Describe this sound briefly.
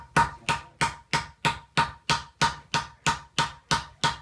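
Hammer blows on a silver disc resting on a wooden tree-trunk block: blocking, the first doming of the disc into a can lid.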